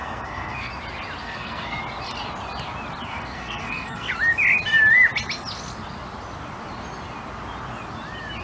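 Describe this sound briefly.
Common blackbird singing close by a couple of times.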